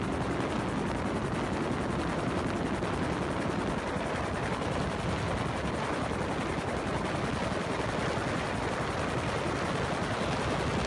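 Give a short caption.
Loud, steady helicopter noise heard from aboard, with wind buffeting the microphone.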